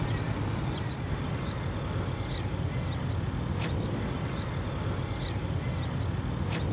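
Minivan rolling slowly: a steady low rumble, with faint high chirps about once a second.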